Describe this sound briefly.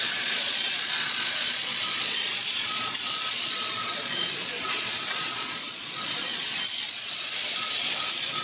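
Gas torch flame hissing steadily while small brass pieces are heated and joined together.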